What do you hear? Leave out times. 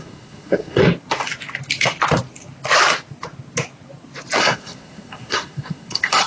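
Foil trading-card pack wrappers being torn open and crinkled, with cards handled in the hands.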